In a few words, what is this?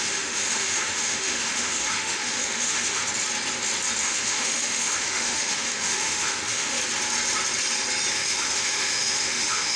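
lathe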